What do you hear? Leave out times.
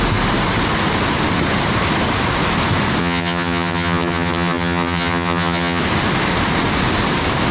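Steady, even rushing noise of running or falling water.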